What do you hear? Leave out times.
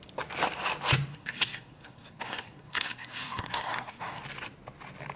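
Tissue paper crinkling and rustling as small boxes are handled and shifted inside a cardboard packing box, with light knocks.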